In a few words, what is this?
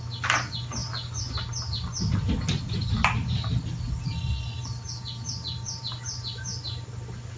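bird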